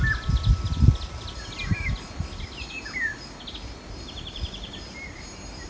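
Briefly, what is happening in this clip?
Several wild birds singing and calling.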